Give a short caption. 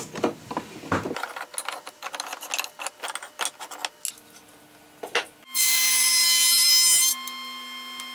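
Wooden boards knocking and clattering as they are handled.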